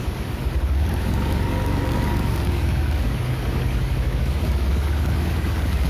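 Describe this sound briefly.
Road traffic on a wet road, with wind on the microphone.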